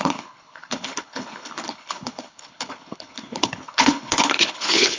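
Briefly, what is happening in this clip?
A puppy chewing, pawing and pushing a plastic frisbee around a concrete floor.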